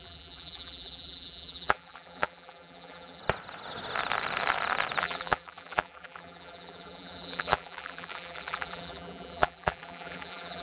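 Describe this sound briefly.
Insects chirping in a steady, pulsing drone.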